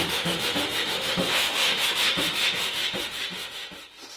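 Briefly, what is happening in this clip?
Sandpaper on a hand sanding block rubbed in quick back-and-forth strokes over a fiberglassed marine-plywood panel, flattening the cured glass and epoxy at its edge.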